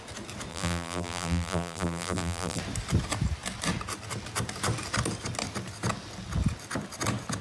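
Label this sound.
scraper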